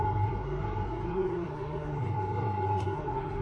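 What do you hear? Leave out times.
Bench grinder motor running steadily, a constant whine with two steady tones over a low hum.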